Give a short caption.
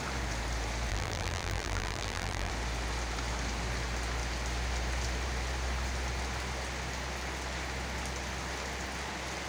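Heavy rain falling steadily on a jackfruit tree's leaves and bare earth, an even, unbroken hiss.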